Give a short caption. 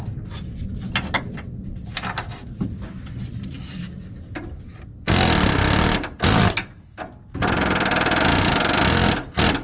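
Pneumatic air hammer driving against the pitman arm's tapered joint at the center link to pop it loose. Lighter knocks and rattles come first.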